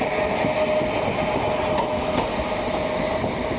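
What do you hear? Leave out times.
Pesa Elf electric multiple unit arriving along the platform.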